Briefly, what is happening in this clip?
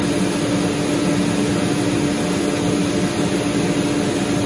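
TIG welding arc on a stainless steel exhaust canister inlet: a steady hissing buzz with a constant low hum under it, unbroken throughout.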